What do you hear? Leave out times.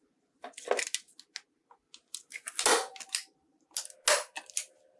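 A hand staple gun snapping staples into a wooden speaker baffle to fix new acoustic cloth.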